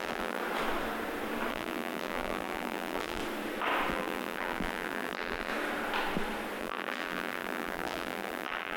A recording made while learning about using a stereo shotgun microphone. I climbed up 4 flights of stairs in the Glass tank and took the lift back down. liked the echo in the stairwell and the sense of volume of the spaces.
United Kingdom, European Union, 11 July 2013, 11:00